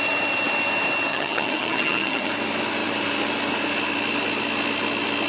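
Kool King window air conditioner running out of its case, its fan blowing and compressor running: a steady hum and rush of air with a thin, steady high whine over it. The unit is running and cooling, with about a 50-degree split on the refrigerant lines.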